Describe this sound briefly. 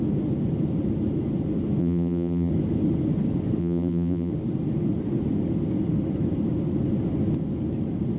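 Steady, low-pitched cabin noise inside a Boeing 737-700 in flight: the continuous rush of airflow and its CFM56-7B turbofan engines, heard from a seat by the wing.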